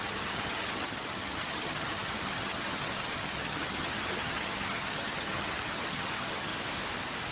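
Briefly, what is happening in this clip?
Heavy rain falling steadily on leafy trees and grass, a dense even hiss.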